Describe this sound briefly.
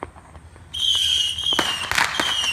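Fireworks going off: a string of sharp firecracker bangs and pops, mixed with several shrill whistles from whistling fireworks.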